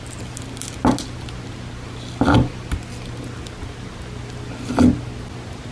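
Clear slime being poked and pressed down into its jar with a finger, giving a few sharp clicks and pops as pockets of air burst: a pair about a second in, another about two and a half seconds in, and a last one about five seconds in.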